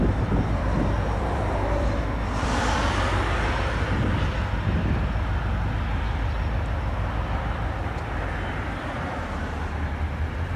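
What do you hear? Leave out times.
High-hood diesel locomotives switching in a rail yard, giving a steady low engine drone.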